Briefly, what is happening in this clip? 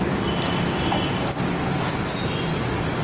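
Small birds chirping: short, high calls scattered through, over a steady low background noise.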